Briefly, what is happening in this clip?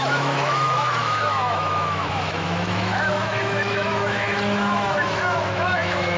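Several race cars' engines running and revving around an oval track, with spectators talking close by throughout.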